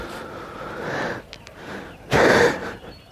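A single short, loud snort-like exhale close to the microphone, a little under two and a half seconds in, over faint outdoor background.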